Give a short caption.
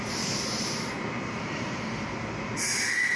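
E657-series limited express train standing at the platform as its doors close and it gets ready to leave, with a steady low rumble.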